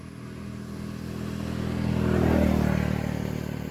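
A motor vehicle's engine passing by, growing louder to a peak a little past the middle and then fading.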